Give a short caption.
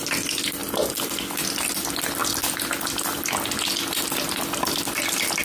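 Prawn 65 pieces deep-frying in hot refined oil, sizzling with a dense, continuous crackle of small pops as the coated prawns hit the oil.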